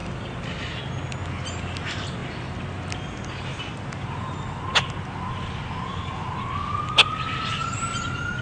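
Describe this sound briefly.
A distant siren wailing, rising and falling over a steady low background hum, while blackbirds feeding close by give harsh, squeaky calls.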